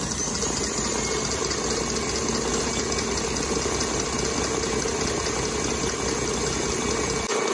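Electric stand mixer running steadily on high speed, its wire whisk beating thick marshmallow mixture of egg white and hot sugar syrup in a steel bowl. The sound cuts off abruptly near the end.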